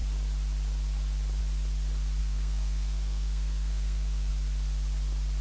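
Steady low electrical mains hum with a faint hiss, unchanging throughout: the audio feed is carrying no programme sound.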